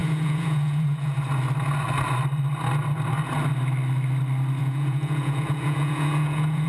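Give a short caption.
Formula Basic single-seater race car's engine heard onboard at racing speed. Its pitch climbs and drops several times as the car changes gear and lifts for corners, over a steady rush of wind and road noise.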